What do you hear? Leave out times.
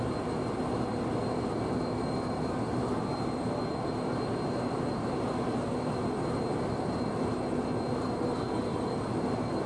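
Diesel generator sets of a Shatabdi Express end-on-generation power car running with a steady drone and a constant high whine, the generator belching heavy diesel smoke.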